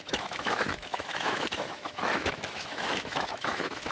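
Boots crunching through snow in an irregular run of footsteps, each step a short noisy crunch.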